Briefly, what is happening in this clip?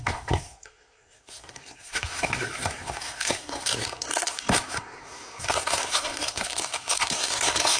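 Cardboard packaging of a Pokémon Crown Zenith Elite Trainer Box being handled as the box is opened: its lid and inner box slide, scrape and rustle, with crinkling and tearing-like noises.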